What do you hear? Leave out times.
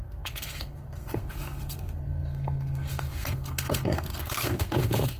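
Rigid plastic blister packaging being handled and cut open.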